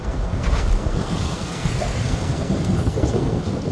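Car driving slowly on a wet road, heard from inside the cabin: a steady low rumble of engine and tyres, with a short knock just under a second in.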